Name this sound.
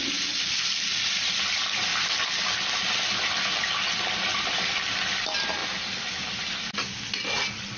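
frying food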